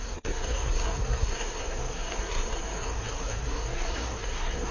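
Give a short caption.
Insects chirring steadily at a high pitch over a constant low rumble of wind and road noise.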